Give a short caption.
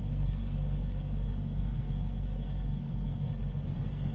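Heavy construction machinery's diesel engine running steadily, a low even hum.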